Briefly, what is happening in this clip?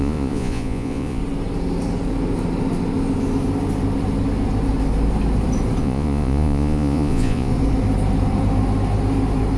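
Inside a Mercedes-Benz Citaro G C2 articulated city bus on the move: steady engine and road rumble, with the engine note slowly rising and falling as the bus speeds up and slows.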